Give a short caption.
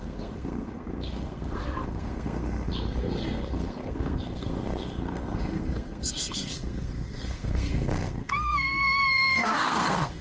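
Street cats purring under a hand as they are petted, a low rumble with light scratchy rustles.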